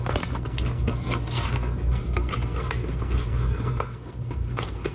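Cardboard parts boxes and plastic-wrapped parts handled and shifted on a wooden tabletop: scattered knocks, taps and rustling, over a steady low hum.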